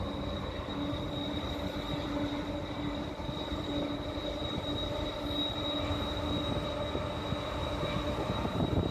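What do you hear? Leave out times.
Train rolling on the rails.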